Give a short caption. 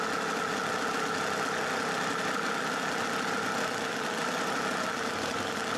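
Small homemade V4 model engine running at a steady speed.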